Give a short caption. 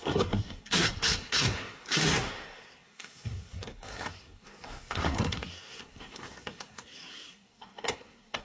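Scattered clunks, clicks and rattles from hand work on a GM pickup's open door and the wiring connectors at its hinge pillar. The knocks come in clusters.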